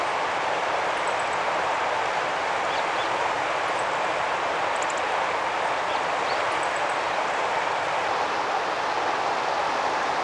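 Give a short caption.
Steady outdoor background hiss with no clear single source, broken by a few faint, brief high-pitched chirps of small birds.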